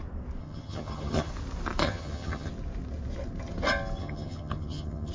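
Light metallic clinks and scrapes of a metal exhaust tip being handled and slid onto a compact tractor's exhaust pipe, with one ringing metal clink about four seconds in, over a faint low hum.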